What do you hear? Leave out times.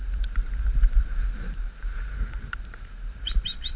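Dog sled running along a snowy trail: a steady low rumble with scattered knocks from the sled.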